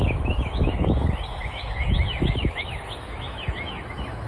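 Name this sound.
bird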